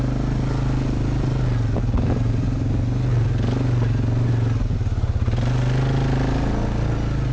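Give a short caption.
ATV engine running steadily at low speed while the quad crawls over a rough, rocky trail, with scattered knocks and rattles.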